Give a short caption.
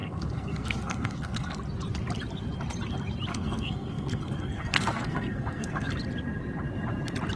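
Mallard ducklings peeping in many short, high calls over a steady trickle of water.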